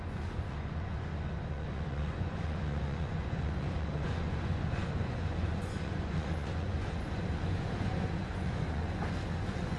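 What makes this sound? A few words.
diesel locomotive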